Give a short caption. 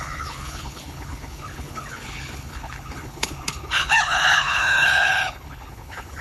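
Free-range desi chickens clucking.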